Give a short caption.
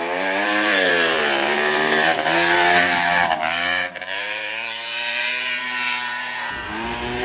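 E-Ton TXL 50 mini ATV's small two-stroke engine revving up and down under throttle on a dirt hill climb.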